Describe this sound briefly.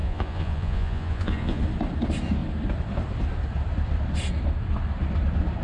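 Alishan Forest Railway train running on the line.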